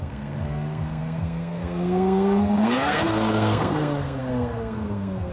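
Lexus IS saloon accelerating past at close range, its engine note climbing. It is loudest about two and a half seconds in, with tyre hiss on the wet road, then drops in pitch as it moves away.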